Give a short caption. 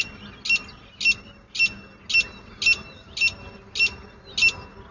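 Female grey francolin calling.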